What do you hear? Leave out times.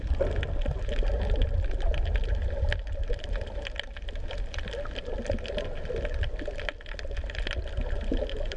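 Underwater water noise picked up by a camera submerged over a coral reef: a steady low rumble of moving water with many faint scattered clicks.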